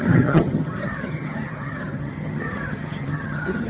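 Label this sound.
crow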